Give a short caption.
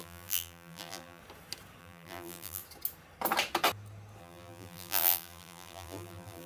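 Mini lathe running with a steady hum while a knurling tool works a brass part.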